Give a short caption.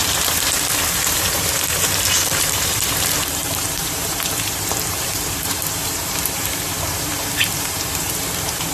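Shrimp wontons deep-frying in a pan of hot oil: a steady sizzle with many small scattered crackles and pops.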